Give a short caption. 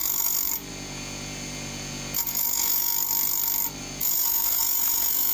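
Bandsaw blade teeth being ground on a bench grinder's thin abrasive disc.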